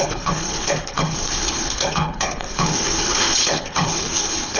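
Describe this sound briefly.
HP 88781A nine-track reel-to-reel tape drive running while it writes a tar backup to tape: a steady rush from the tape transport.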